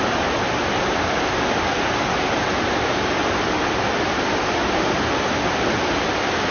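Steady, even rushing of water, without a break.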